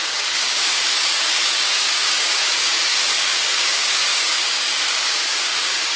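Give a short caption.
AMT model gas turbine jet engine (45 lb thrust) running loud, a rushing roar with a high whine on top.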